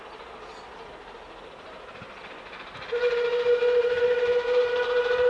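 Steam locomotive approaching, with a faint steady rumble at first. About two-thirds of the way in, its whistle sounds one long, loud, steady note that is still going at the end.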